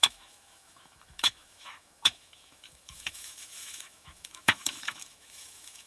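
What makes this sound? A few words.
wooden board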